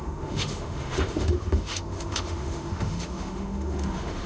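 Twin 150 hp outboard motors idling with a steady low hum, with scattered light knocks and clicks of tackle and gear on the boat.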